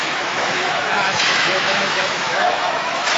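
Sharp cracks of ice hockey play in an echoing rink, from stick, puck and boards: one at the start trailing off in a brief hiss, then two more, about two seconds apart. Faint crowd voices underneath.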